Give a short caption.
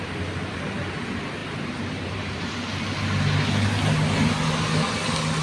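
A motor vehicle's engine hum over steady traffic hiss.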